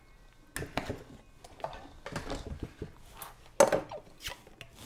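Kitchen items being handled on a countertop: a string of irregular knocks and short clatters, the sharpest about four seconds in, as jars are reached for.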